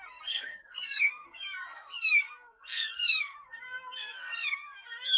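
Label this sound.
kitten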